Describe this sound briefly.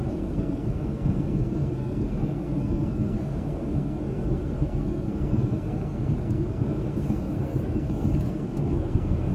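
Caterpillar 320C excavator's diesel engine running steadily, heard from inside the cab.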